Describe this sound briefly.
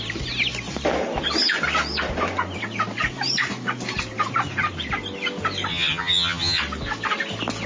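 Many young white cockerels clucking and squawking in short, overlapping calls, crowded together in a bamboo carrying basket, with some wing flapping.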